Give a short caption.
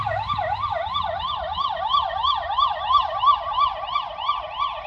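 Fire engine sirens.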